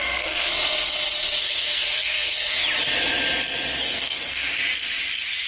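Forest ambience: insects chirring steadily, with a few thin whistled calls, some gliding down in pitch.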